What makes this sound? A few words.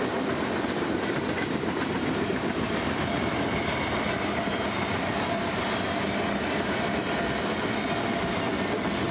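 freight train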